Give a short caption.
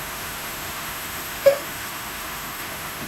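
Chopped tomatoes and onions sizzling steadily in a hot enamelled pan as they are stirred with a wooden spatula.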